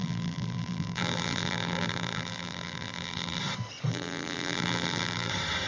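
Anet A8 3D printer running. A whirring noise comes on suddenly about a second in, and around four seconds in its stepper motors sound steady low tones for about a second as the print head travels across the bed.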